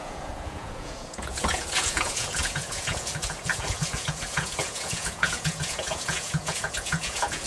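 Water glugging and splashing out of a 5-gallon plastic water jug being poured into the condenser pump's water reservoir barrel, starting about one and a half seconds in and going on irregularly.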